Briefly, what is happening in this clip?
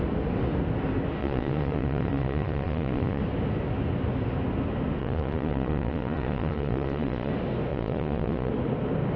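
Jet noise from an Airbus A380's four Rolls-Royce Trent 900 engines as the airliner rolls out and slows on the runway after landing.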